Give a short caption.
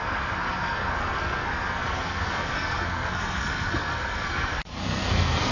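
Heavy truck engine running.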